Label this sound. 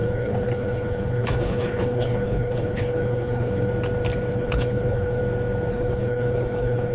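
hum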